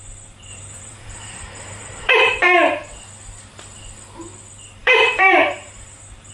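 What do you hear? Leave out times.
Tokay gecko (tokek) calling.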